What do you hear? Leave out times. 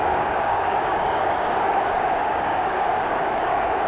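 Large football stadium crowd cheering steadily in celebration of a goal just scored.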